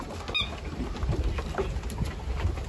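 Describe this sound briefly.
47-day-old husky–German shepherd mix puppies play-fighting on a wooden deck: paws patter and scuff on the boards, with small puppy vocal sounds.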